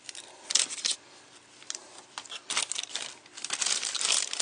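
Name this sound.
plastic packaging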